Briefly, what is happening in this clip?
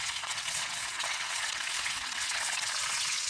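Bacon frying in a pan over a small wood-burning stove.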